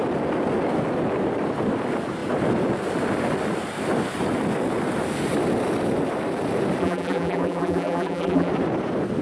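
Sea waves breaking and washing over shoreline rocks: a continuous rush of surf, with a wave crashing close by about five and a half seconds in.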